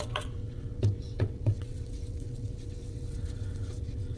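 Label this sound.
phone tapping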